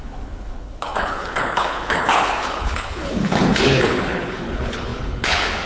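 Table tennis ball in a short rally: a quick run of sharp clicks as the celluloid ball hits the bats and table, ringing in a large hall. A louder burst of noise about three and a half seconds in ends the point, and there is one more click near the end.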